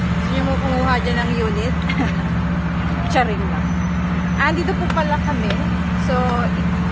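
Steady low drone of road traffic, with voices speaking faintly over it.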